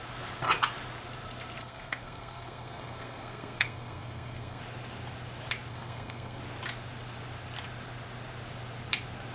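Small, sharp clicks and taps, irregularly spaced, as a precision screwdriver turns the screws of an aluminium bumper case on an iPhone 5 and fingers handle the metal frame. The loudest is a quick double click just under a second in, and a faint steady low hum lies underneath.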